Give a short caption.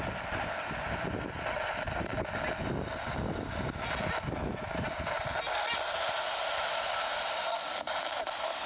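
Home-made ghost box (a radio that sweeps through stations) hissing static from its small speaker, with chopped fragments of broadcast sound.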